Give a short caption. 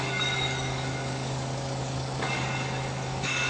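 Neway PM2040HA gantry machining centre drilling into a welded steel machine bed under coolant.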